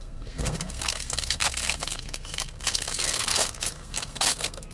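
Wrapper of a 2013-14 Panini Dominion hockey card pack being torn open and crumpled by hand, a dense crinkling and crackling that eases near the end.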